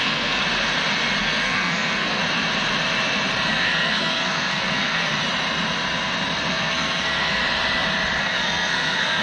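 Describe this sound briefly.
Jet engines of a Boeing 777-300ER (GE90-115B) running with a loud, steady roar and a whine that slowly falls in pitch.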